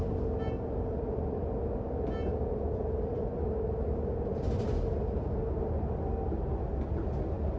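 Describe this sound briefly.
Scania K280UD double-decker bus heard from inside on the lower deck while cruising.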